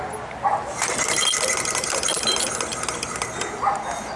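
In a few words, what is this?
metal clinking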